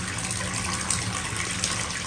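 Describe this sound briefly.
Water running steadily from a bath mixer tap into a bathtub as it fills.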